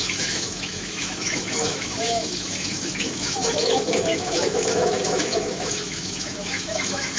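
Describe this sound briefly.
Water running from a kitchen tap into a stainless steel sink as a bunch of leafy herbs is rinsed under it by hand, a steady splashing hiss.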